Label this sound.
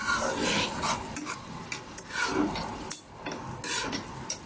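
stirring spoon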